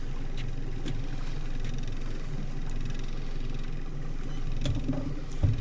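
Fishing boat's outboard motor idling steadily. A few faint ticks sound over it, and near the end there is a low knock followed by a brief hiss.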